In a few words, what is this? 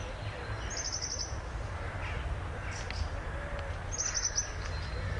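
bird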